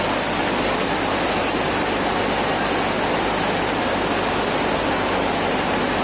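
Steady rushing of running water, an even hiss with no breaks or distinct events.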